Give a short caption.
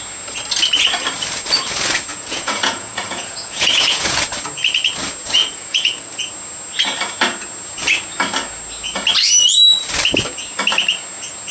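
European goldfinches of the large 'major' race chirping with many short call notes, mixed with wing flutters and small clicks as they flit and hop between perches.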